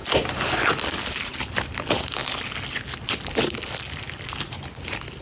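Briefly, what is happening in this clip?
Glossy slime being squeezed and stretched by hand, giving irregular runs of sharp sticky pops and clicks.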